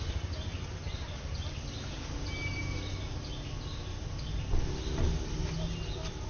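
Roadside street ambience: a steady low rumble of traffic with small bird chirps over it, and two dull thumps about four and a half seconds in.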